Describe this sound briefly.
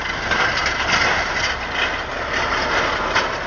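Crawler pipelayer (sideboom tractor) carrying a large steel pipe, sliding and tumbling down a dirt slope: a loud, continuous clatter of engine, tracks and churning earth with scattered sharp cracks.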